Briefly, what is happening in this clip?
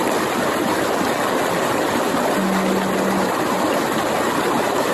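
Shallow rocky stream spilling over small cascades between boulders: a steady rush and babble of running water.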